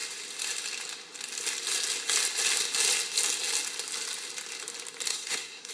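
Plastic bag crinkling and rustling in quick crackles, growing louder toward the middle and easing off near the end.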